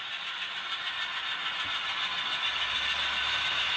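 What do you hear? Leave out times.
HO scale model Dash-9 diesel locomotive running along the track with its freight cars.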